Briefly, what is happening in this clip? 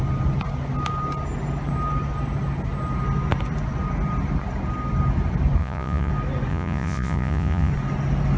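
Fire truck's diesel engine running steadily as the apparatus backs in.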